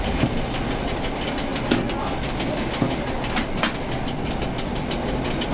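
EN57 electric multiple unit running along the track, heard from inside its driver's cab: a steady rumble with a rapid, irregular clatter, and one sharper knock about three and a half seconds in.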